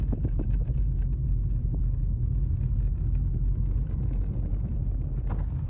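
Car driving over a rough unpaved track: a steady low rumble with many small knocks and rattles from the bumps.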